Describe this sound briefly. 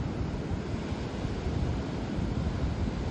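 Ocean surf breaking and washing up a sandy shore.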